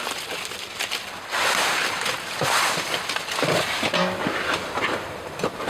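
Footsteps crunching in snow, with scattered sharp clicks and knocks and a brief squeaky tone about four seconds in.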